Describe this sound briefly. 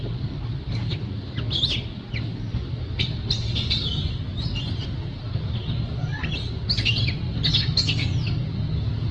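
Birds chirping in short, high, scattered calls that come in little clusters, over a steady low hum.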